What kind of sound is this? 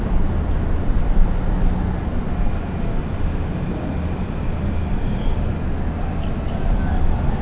Soundscapes > Other
250801 041552 PH Early morning in a calm Filipino suburb
Early morning atmosphere in a calm Filipino suburban area, with fog horn. I made this recording at about 4:15AM, from the terrace of a house located at Santa Monica Heights, which is a costal residential area near Calapan city (oriental Mindoro, Philippines). One can hear the early morning atmosphere of this place, with some crickets and other insects chirping, as well as very distant roosters, fishermen’s motorboats, machineries, dog barking, and more. At #0:28, one can hear the fog horn of a ship leaving the harbour of the city. Recorded in August 2025 with a Zoom H5studio (built-in XY microphones). Fade in/out applied in Audacity.
fog-horn, field-recording, dog, rooster, chirping, suburban, Philippines, chirp, insects, chirrup, dogs, motorboat, Calapan-city, motorboats, roosters, barking, ambience, atmosphere